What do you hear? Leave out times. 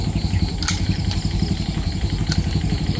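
Pruning shears snipping through yellow apricot (mai) branches.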